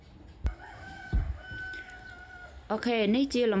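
A faint, drawn-out call held on one pitch for about a second and a half in the background, after a click and a low thump. A voice then starts talking near the end.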